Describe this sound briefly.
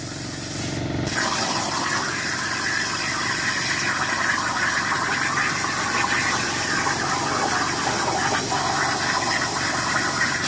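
CNC plasma torch cutting sheet metal: a steady, loud hiss of the arc and its compressed air.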